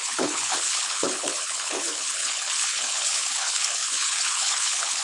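Chopped onions and ginger-garlic paste sizzling in hot ghee in a wok, stirred with a wooden spatula. A steady frying hiss runs throughout, with the spatula scraping the pan now and then.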